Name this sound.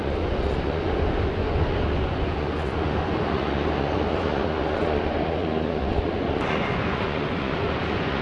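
jet engine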